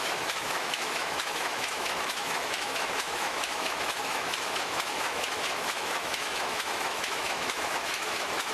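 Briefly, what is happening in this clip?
Power Jacquard loom with a punched-card chain weaving at speed: a steady, rapid mechanical clatter that never lets up.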